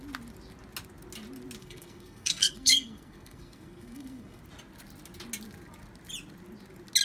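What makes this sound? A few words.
pigeon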